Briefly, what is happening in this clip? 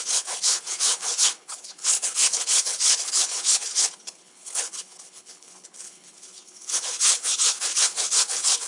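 Peeled apple being grated by hand on a stainless steel box grater.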